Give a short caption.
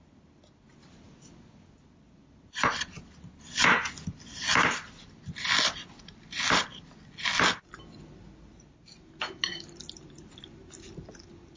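A kitchen knife cutting on a bamboo cutting board.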